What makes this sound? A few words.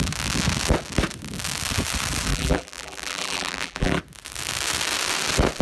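firework cake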